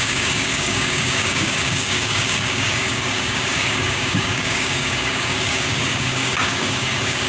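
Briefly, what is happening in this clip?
Sliced onions sizzling steadily in oil in a frying pan on medium heat.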